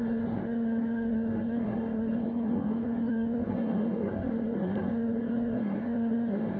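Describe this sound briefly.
Can-Am Outlander ATV engine running steadily at an even pitch.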